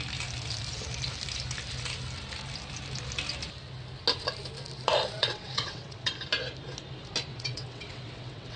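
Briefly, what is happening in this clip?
Bánh khọt batter sizzling in the wells of an aluminium bánh khọt pan, with scattered sharp clicks and scrapes of a metal spoon against the pan as the cakes are lifted out.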